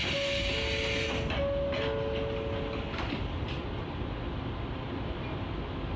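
A 115-series electric train lets out a loud burst of air hiss. A two-tone door chime sounds twice, with a few clunks, over the train's steady low rumble.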